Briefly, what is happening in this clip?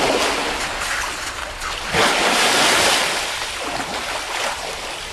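Killer whales (orcas) breathing at the surface of an ice lead.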